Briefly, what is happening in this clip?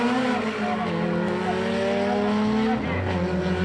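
Two small race cars, one a Fiat Uno, launching side by side in a drag race. Their engines rev hard, rising in pitch and dropping back at each of several gear changes.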